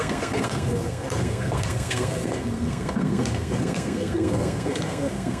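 Indistinct murmur of people talking in a room, with scattered light clicks and knocks.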